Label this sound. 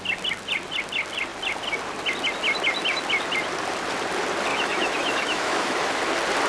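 bird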